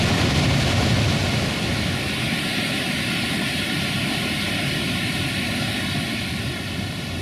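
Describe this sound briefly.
Steady rushing of falling water and river current, an even hiss with no distinct events.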